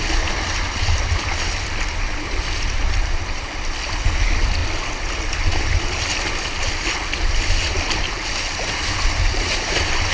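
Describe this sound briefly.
River rapids rushing and splashing around an inflatable kayak, a steady roar of whitewater with an uneven low rumble underneath.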